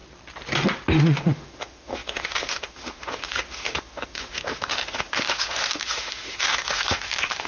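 Aluminium foil wrapping crinkled and crumpled by hand: a dense, irregular run of sharp crackles.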